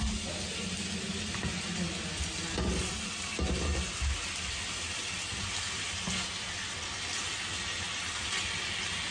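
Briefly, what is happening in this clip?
Tuna steaks frying in hot oil in a nonstick pan, a steady sizzle.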